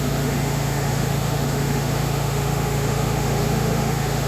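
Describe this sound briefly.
Forest West portable bandsaw mill running as it saws a stringybark hardwood log, its engine giving a steady note.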